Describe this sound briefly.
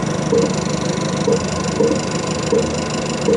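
Ghost Gunner CNC mill's spindle humming steadily with an edge finder in it, while the table is jogged toward it in 0.01 mm steps.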